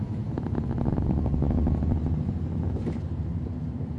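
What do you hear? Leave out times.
Caterpillar C13 ACERT diesel engine of a 2009 NABI 40-SFW transit bus running under way, heard from the back seat near the rear engine.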